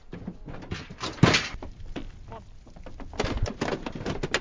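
Sheep hooves clattering and knocking on a livestock trailer's ramp as a group of ewe lambs runs up into the trailer, with one louder bang about one and a half seconds in and a thicker patter of hoof knocks in the second half.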